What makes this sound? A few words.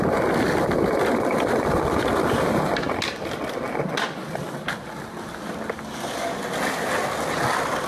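skateboard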